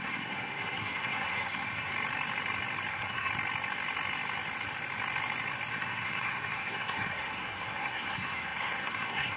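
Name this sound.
tractor engine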